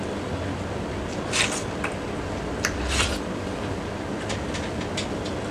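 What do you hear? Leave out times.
Two people eating watermelon slices, with short sharp biting and slurping sounds at irregular intervals over a steady background hum.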